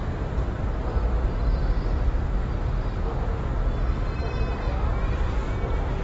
Poznan, Soobieskiego housing estate - eveing ambience
(binaural) evening summer ambience around huge appartment buidlings. cicadas drone togheter with air conditioners and fans. someone is having wild sex. parents putting their kids to sleep, kids protesting. here and there man talking to each other sitting on the bench and having a beer. fright train hauling a few hundred meters from here.